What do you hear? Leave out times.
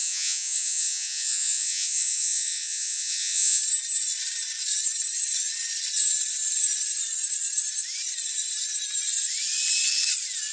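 Electric angle grinder cutting through steel plate with an abrasive disc: a steady grinding rasp, with the motor's whine dipping and rising as the disc bites into the metal.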